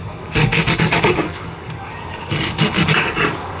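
Kitchen knife cutting strawberries on a wooden chopping board: a few short scraping cuts about half a second in, then another bunch near three seconds.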